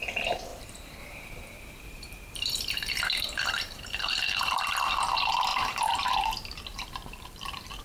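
Carbonated water pouring from a uFlow mini keg's tap into a wine glass under low CO2 pressure. The pour is fainter at first, runs louder from about two and a half to six and a half seconds in, then tails off into drips.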